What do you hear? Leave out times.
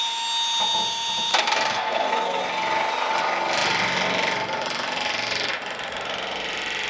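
Power nibbler cutting a ribbed metal roofing panel, running steadily with a high whine.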